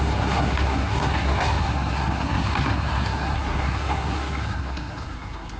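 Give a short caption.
Massey Ferguson 241 tractor's diesel engine running steadily under load, driving a rotovator through stony soil.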